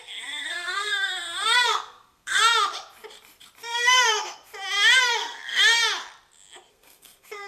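Infant crying in a string of short, high-pitched wails that rise and fall, with a pause about five and a half seconds in before another cry near the end.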